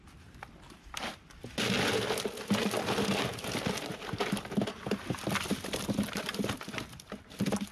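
A bucketful of freshly caught mullet tipped into a plastic tote. About one and a half seconds in, a dense run of slaps, knocks and rattling starts and goes on as the fish slide out and land on one another and the plastic.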